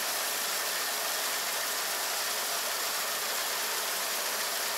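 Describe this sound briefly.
Four-row rice combine harvester running under load as it cuts and threshes a rice crop: a loud, steady machine noise with a faint constant whine.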